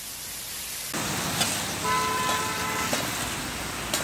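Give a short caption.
Heavy rain with deep, uneven rumbling.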